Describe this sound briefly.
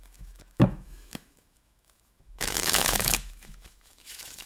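A tarot deck being shuffled by hand.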